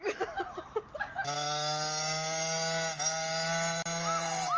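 Small single-cylinder engine of a child's mini dirt bike running at high, steady revs for about three seconds, then cutting off abruptly near the end.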